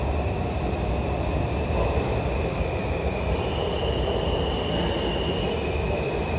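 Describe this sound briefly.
Washington Metro 3000-series subway trains entering an underground station.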